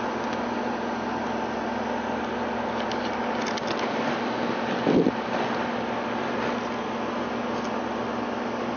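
A steady low hum over an even background noise, with a brief knock about five seconds in.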